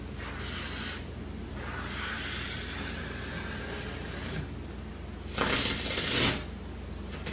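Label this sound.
knife cutting foam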